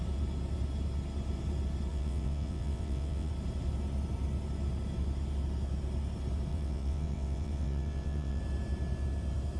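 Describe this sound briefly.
Aircraft cabin noise on final approach: the engines' steady loud low drone heard from inside the plane.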